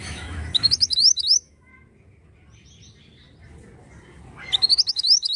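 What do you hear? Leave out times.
Male minivet singing two quick runs of high, upward-sweeping notes.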